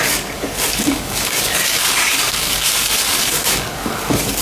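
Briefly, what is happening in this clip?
Plastic bags rustling and crinkling in irregular bursts.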